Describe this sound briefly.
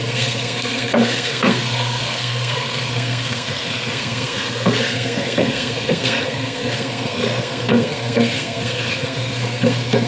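Wooden spatula stirring and scraping chopped chilies, garlic and ginger frying in oil in a nonstick pan, with irregular knocks of the spatula against the pan over a steady sizzle.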